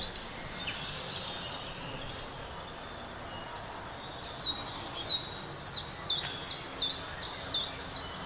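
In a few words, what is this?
songbird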